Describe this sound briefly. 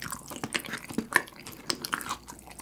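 Close-miked eating sounds: chewing and crunching fried chicken in a soft bread bun.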